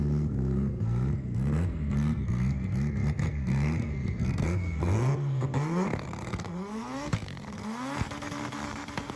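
Drag pickup's engine revved hard over and over, the revs bouncing up and down, then climbing in several rising sweeps as its rear wheels spin in a smoky burnout, with crackling throughout. The sound fades near the end.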